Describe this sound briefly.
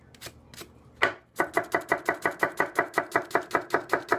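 A 210 mm gyuto chef's knife dicing an onion on a wooden cutting board.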